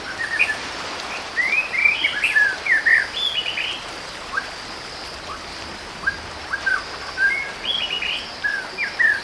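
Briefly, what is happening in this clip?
Birds chirping: many short, quick calls overlapping without a break over a steady background hiss.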